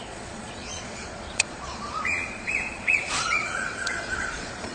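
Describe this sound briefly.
Wild birds calling.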